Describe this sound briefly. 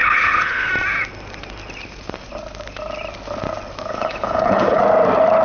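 Wild animal calls.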